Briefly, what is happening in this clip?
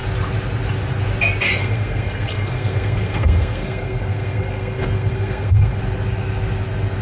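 Ceramic plate and steel spoon clinking and knocking against a metal cooking pot as chopped garlic, onion and green chillies are tipped in: a few sharp clinks and two duller knocks, spread out over a steady low hum.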